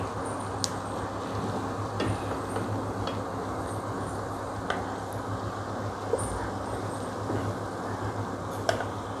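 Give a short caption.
Potato-and-vermicelli cutlets deep-frying in hot oil with a steady sizzle, broken now and then by sharp clicks of a perforated metal spoon against the pan and a glass dish as the cutlets are turned and lifted out.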